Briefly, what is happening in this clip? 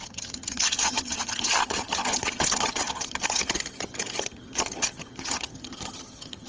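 Foil wrapper of a 2008 Playoff Absolute Memorabilia football card pack being torn open and crinkled by hand.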